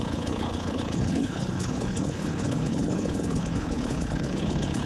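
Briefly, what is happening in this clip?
KTM 300 two-stroke enduro motorcycle engine running under way, its revs rising and falling as the throttle is worked.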